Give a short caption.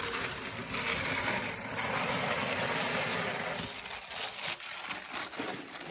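Plastic snow shovel pushed along a concrete driveway, scraping through heavy snow that sticks to the concrete. A few knocks and steps come first.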